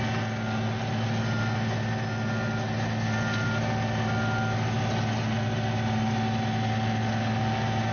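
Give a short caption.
Asphalt paver's diesel engine running steadily.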